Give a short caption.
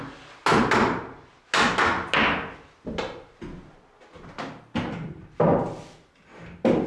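Sharp wooden knocks and clatter as things are picked up and set down on a wooden plank floor.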